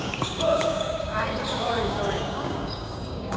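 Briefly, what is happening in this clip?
Badminton doubles play in a large echoing hall: scattered sharp cracks of rackets hitting the shuttlecock, with footsteps and shoe squeaks on the court floor, over a steady murmur of voices from the hall.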